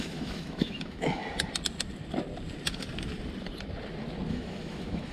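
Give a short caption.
Mountain bike ridden along a dirt singletrack strewn with dry leaves: steady tyre and wind rush.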